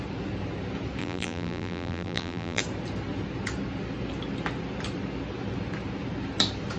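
Eating sounds: a fork clicking and scraping on a plate and chewing, heard as scattered short clicks over a steady low background hum.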